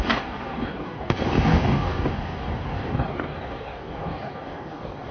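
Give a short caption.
Aerial firework shells (uchiage hanabi) bursting overhead.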